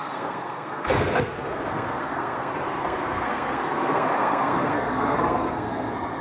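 Wind turbine tower demolition: a sharp double bang about a second in as the tower's base is blown. Then a steady rushing noise that swells slightly as the tower begins to lean.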